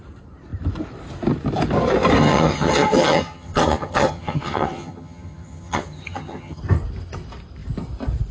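Scraping and rustling as a camp stove is lifted out of a plastic storage tote, then several sharp knocks about three and a half to four and a half seconds in as it is set down on a wooden picnic table. Lighter clicks and taps follow as a small propane canister is handled and fitted to the stove.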